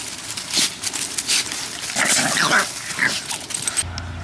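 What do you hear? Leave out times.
Boston Terrier puppies scampering through dry leaves and grass.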